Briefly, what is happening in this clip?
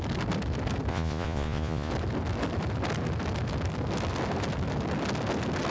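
Wind rushing over the microphone of a camera on a moving motorcycle, over the low, steady sound of the bike's engine and tyres at cruising speed.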